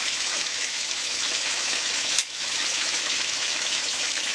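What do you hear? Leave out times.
Chicken wings frying in a pan of hot oil: a steady, dense sizzle, with a couple of brief clicks.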